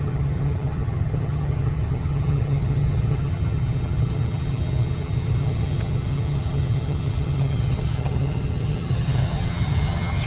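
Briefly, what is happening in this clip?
1981 Bryant heat pump's outdoor unit running: a steady low drone from the compressor and condenser fan, with faint steady tones above it.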